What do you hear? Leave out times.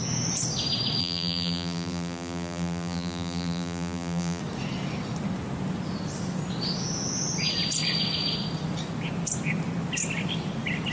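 Small birds chirping and twittering.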